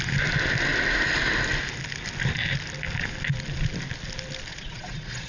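Snowboard riding over snow: a scraping hiss from the board carving for a second or so, then a few sharp knocks about two and a half to three and a half seconds in, over a low rumble of motion.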